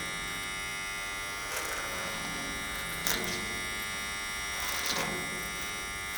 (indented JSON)
{
  "title": "city park, Maribor - transformator, night crickets, fingernails",
  "date": "2015-08-01 22:18:00",
  "latitude": "46.57",
  "longitude": "15.65",
  "altitude": "317",
  "timezone": "Europe/Ljubljana"
}